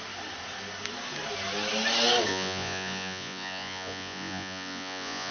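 Two motor vehicles passing by, each swelling to a peak and fading, the first about two seconds in and the second near the end; the first engine's pitch rises and then drops as it passes.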